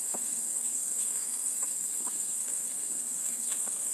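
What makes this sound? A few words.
chicken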